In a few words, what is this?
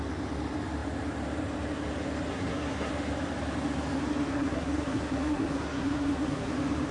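drill engine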